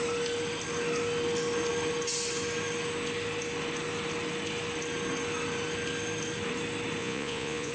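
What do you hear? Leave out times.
L-fold dispenser napkin paper machine with two-colour printing running at speed.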